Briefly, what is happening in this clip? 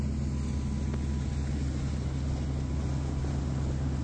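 A fishing boat's engine runs steadily at cruising speed with a constant low drone, under the loud rush of the wake and spray along the hull.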